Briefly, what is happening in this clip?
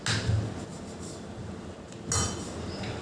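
A wooden rolling pin rolling out dough on a stone rolling board, with soft low rumbles from the strokes. Three sharp clicks and knocks come as the pin and glass bangles strike the board and each other, the third with a short ringing.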